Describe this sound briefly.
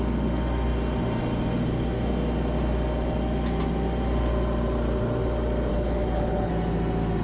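Kubota M6060 tractor's four-cylinder diesel engine running steadily while the tractor works a rear grading blade.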